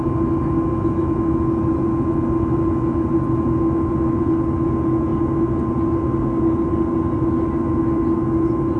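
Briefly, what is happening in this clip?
Steady cabin noise of a Boeing 737-800 in flight, heard from inside the cabin: the CFM56-7B turbofan engines hum at a constant pitch, with a fainter higher tone, over a rushing of air.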